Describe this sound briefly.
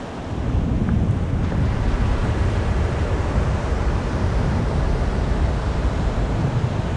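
Thunderstorm.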